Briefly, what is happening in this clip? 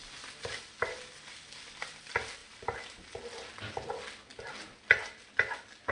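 Eggs frying in an electric wok with a faint sizzle while a utensil scrapes and knocks against the pan as they are stirred slowly.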